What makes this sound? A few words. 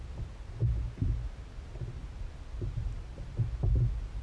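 waves on hull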